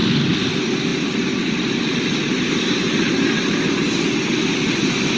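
Ground-level fountain jets splashing onto wet stone paving: a steady rushing, hissing wash of water noise.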